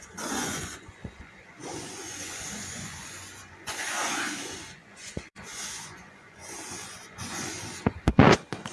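Pencil drawing lines along a wooden straightedge on an MDF panel: several scratchy strokes of about a second each. A short, sharp knock near the end is the loudest sound.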